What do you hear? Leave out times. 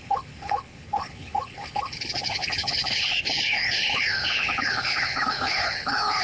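White-breasted waterhens calling.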